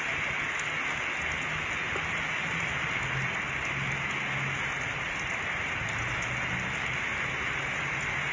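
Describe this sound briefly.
Steady rain falling on surfaces.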